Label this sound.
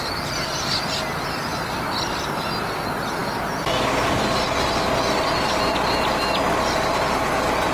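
traffic and birds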